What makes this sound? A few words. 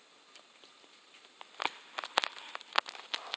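clicks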